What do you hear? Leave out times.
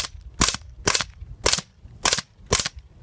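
Suppressed 9mm rifle-style fire from a 10.5-inch AR-pattern pistol upper fitted with a YHM XL Wraith suppressor.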